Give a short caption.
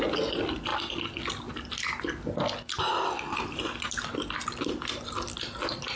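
Close-miked eating sounds: a person chewing and biting.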